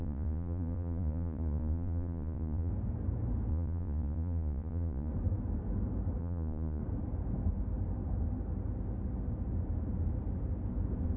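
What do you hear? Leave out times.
Steady road and engine rumble inside a moving car's cabin, as picked up by a dashcam microphone.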